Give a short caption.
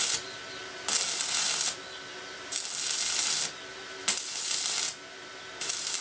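Stick (MMA) arc welding from a Powerhouse 3-in-1 inverter welder.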